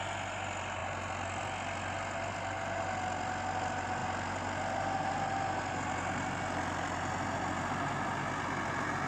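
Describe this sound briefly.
Massey Ferguson 385 tractor's four-cylinder diesel engine running steadily under load while driving a rotary tiller through the field. It grows gradually louder as the tractor comes closer.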